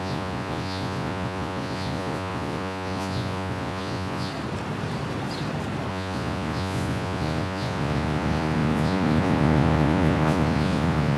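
Footsteps on pavement at a steady walking pace, about one and a half steps a second, over a low steady traffic hum. Over the last few seconds a vehicle's engine grows louder as it approaches.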